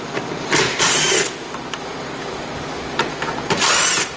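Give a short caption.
Power drill with a T40 Torx bit backing out two screws.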